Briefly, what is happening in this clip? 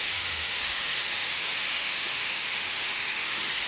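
Homemade band sawmill running, giving a steady, even whirring hiss with no change in level.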